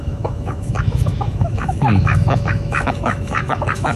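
Ducks quacking in a run of short calls that grows busier about halfway through, with one louder call falling in pitch about two seconds in.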